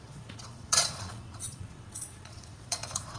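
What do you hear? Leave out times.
Bangles and hands clinking against a stainless-steel bowl while crumbly wheat-flour-and-ghee dough is mixed by hand: scattered sharp clicks and taps, with soft rubbing of the dough between them. A faint low hum runs underneath.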